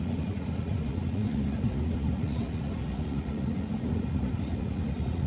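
Steady low rumble of an air-conditioned bus running, heard from inside the passenger cabin, with a low hum coming and going and a faint steady high whine.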